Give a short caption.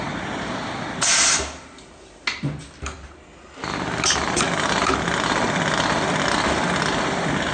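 WIS PrepStar automatic weft-removal machine running in its cycle.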